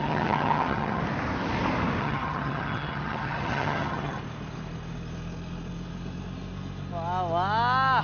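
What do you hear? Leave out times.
Busy city street traffic noise.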